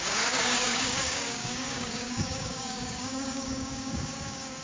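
JJRC JJPRO X3 HAX quadcopter's brushless motors and propellers spinning up and lifting the drone off, a steady buzzing whine. A loud rush of air peaks about half a second in and then eases as the drone climbs away.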